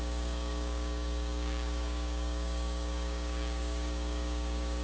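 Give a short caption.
Steady electrical mains hum on the audio feed: a low, unchanging drone with a ladder of higher buzzing overtones and a faint hiss, and no other sound.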